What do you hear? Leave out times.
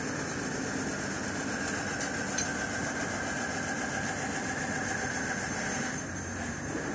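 Heavy machinery running steadily, with indistinct voices in the background.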